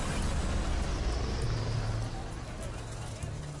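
Low machine rumble with a steady low hum, easing off somewhat after about two seconds: machinery running down as the power fails.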